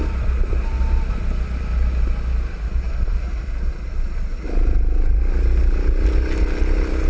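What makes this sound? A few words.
go-kart engine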